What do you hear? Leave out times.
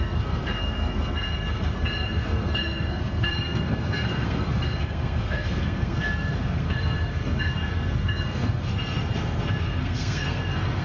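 Diesel freight locomotives and double-stack container cars passing close.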